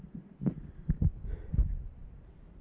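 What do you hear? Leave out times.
Several dull knocks.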